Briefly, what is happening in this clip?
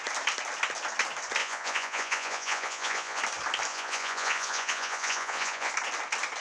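A roomful of people applauding: many hands clapping at a steady level.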